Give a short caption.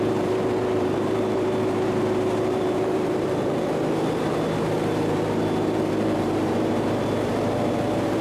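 Induction melting furnace and its power panel running with a loud, steady electrical hum made of several held tones, with a faint high whine that sinks slightly in pitch over time.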